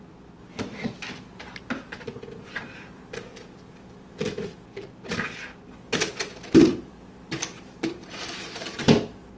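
Plastic bowl knocking and scraping against a wooden TV stand in an irregular clatter of light taps, with the loudest knocks between the middle and near the end.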